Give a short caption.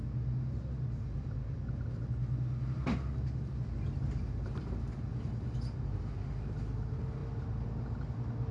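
City bus heard from inside the passenger cabin while driving: a steady low engine drone.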